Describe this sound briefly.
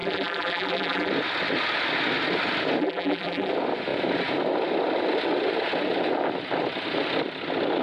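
Several vintage farm tractors' engines running at low road speed as the tractors pass one after another on a gravel track.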